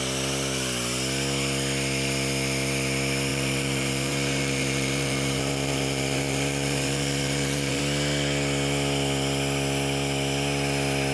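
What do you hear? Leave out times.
Gas line-trimmer engine driving a rotary scissor head with counter-rotating blades.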